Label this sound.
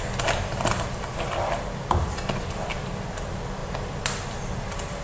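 wooden spoon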